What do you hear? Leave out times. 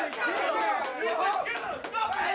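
Spectators shouting and cheering over one another at a boxing sparring bout, with some long held yells.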